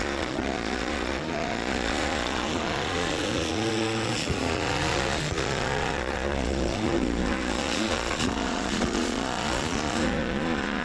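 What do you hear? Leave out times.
Twin-turbo Holden Commodore ute doing a burnout: the engine revs hard, its pitch rising and falling again and again, while the rear tyres spin and squeal on the pad.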